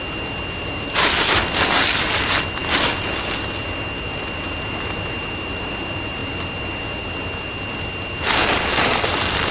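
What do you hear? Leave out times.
Plastic bag rustling in short bursts as limestone pieces are handled in it.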